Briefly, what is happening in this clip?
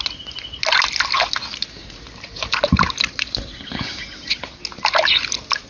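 Hands stirring and splashing in shallow muddy water, with scattered small splashes, drips and wet squelches at irregular moments.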